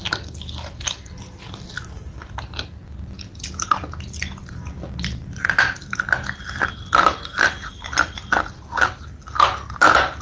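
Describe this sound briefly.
Thick slate pencil being bitten and chewed.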